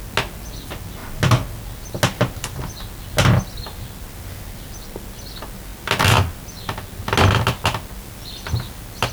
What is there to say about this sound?
Soundscapes > Urban
creaky floor in NZ motel